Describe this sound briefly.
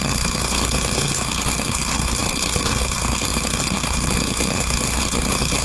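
A steady, unchanging mechanical whirr with a fast, even rattle, at a constant level throughout.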